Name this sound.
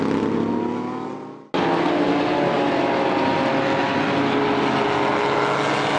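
race car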